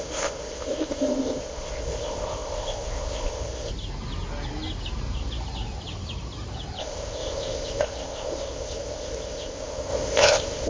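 A goat bleating once, a short quavering call about a second in, over faint high ticking. A loud sharp knock near the end.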